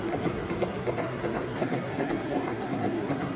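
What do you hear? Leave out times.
Face mill with carbide inserts on a horizontal milling machine cutting the edge of a thick steel plate: a steady, rapid clatter of the inserts biting the metal.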